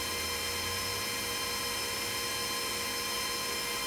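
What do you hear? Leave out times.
Glowforge CO2 laser cutter running a job.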